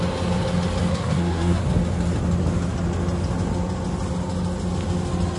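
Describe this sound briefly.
Kubota DC-105X tracked combine harvester running steadily as it cuts rice: a constant diesel engine hum with the noise of its cutting and threshing machinery.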